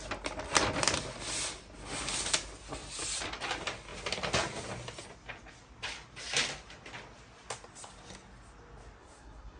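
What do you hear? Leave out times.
A frosted snap-on plastic hard case being pried off a MacBook Pro.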